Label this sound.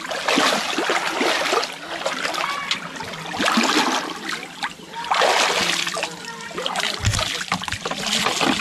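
water splashing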